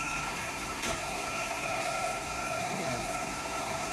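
Three-phase induction motor running on a star-delta starter, a steady electric hum and whine. One sharp click comes about a second in.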